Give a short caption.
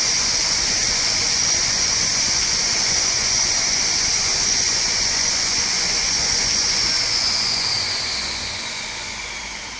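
Detroit Diesel Series 60 inline-six diesel running loaded on an engine dynamometer, with a loud, steady high turbocharger whine over the engine.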